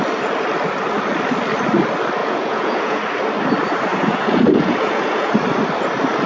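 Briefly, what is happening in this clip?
Steady rushing wind outdoors.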